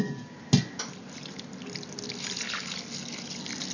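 Cooking liquid poured from an Instant Pot's stainless steel inner pot into a glass bowl over cooked chicken breasts, a steady splashing pour. Two sharp knocks in the first second come before the pour.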